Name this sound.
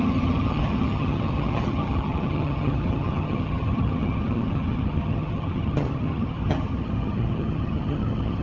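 electric train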